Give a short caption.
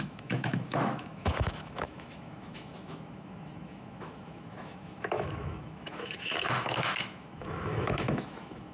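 Handling noise on a workbench: scattered knocks, clicks and clatter of hard wood and metal objects, in several short flurries with quieter gaps between.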